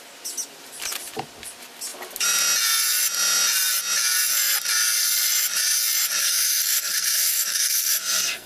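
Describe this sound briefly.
Roughing gouge cutting a glued-up ash and hardwood blank spinning on a wood lathe at about 1500 rpm: a steady, dense shaving noise from the tool biting the wood.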